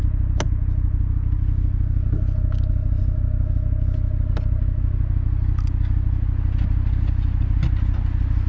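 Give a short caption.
Audi RS3's 2.5-litre five-cylinder turbo engine idling steadily.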